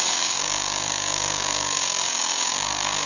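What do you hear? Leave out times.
Vacuum cleaner running with a steady high whine, its suction driving a Lego butterfly-valve vacuum engine.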